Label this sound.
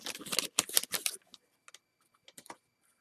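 plastic wrapper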